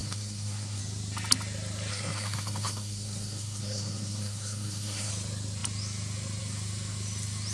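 A steady low hum that never changes, with a few faint short rising chirps and an odd click or brief rattle over it.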